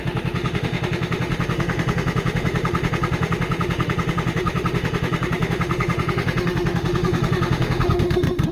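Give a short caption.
Kubota Z482 two-cylinder diesel engine running with a steady, even beat.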